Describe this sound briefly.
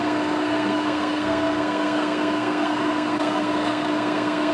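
TIG welder running an arc on steel square tubing: a steady hum with a few high steady tones.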